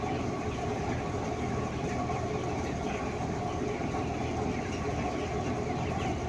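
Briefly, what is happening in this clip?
A large flock of 18-day-old broiler chickens peeping and chirping all through, over a steady machine hum in the broiler house.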